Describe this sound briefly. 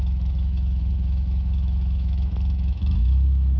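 Side-by-side UTV engine idling steadily.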